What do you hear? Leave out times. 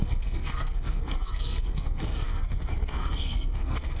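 Wind rushing in through an open window of a moving car, over a steady low rumble of road and engine noise.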